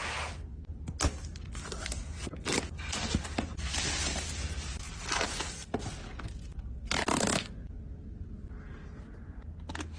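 Unboxing noises from plastic wrapping and a cardboard box being handled: sharp clicks and taps, crinkling, and a brief loud tear about six and a half seconds in.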